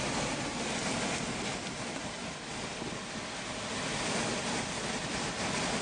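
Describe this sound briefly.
Strong, gusty wind rushing across the microphone: the inflow wind feeding a developing multi-vortex tornado. The noise is loud and continuous, swelling and easing a little.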